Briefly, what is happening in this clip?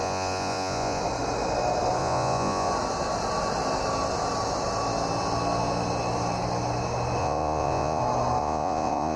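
Fastlane Jawbreaker 3.5-channel RC helicopter's electric motors and rotors whirring steadily as it lifts off and climbs, the pitch shifting a few times with the throttle.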